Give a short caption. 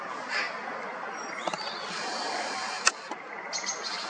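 Steady outdoor background hiss with a few faint bird chirps, broken by three sharp clicks.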